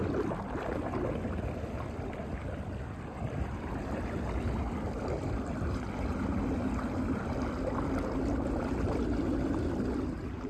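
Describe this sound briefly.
Flood water splashing and gushing down a storm drain as a hand clears the grate.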